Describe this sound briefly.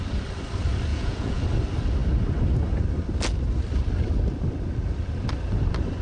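Wind buffeting the microphone on a moving ride, with a steady low rumble from the vehicle underneath.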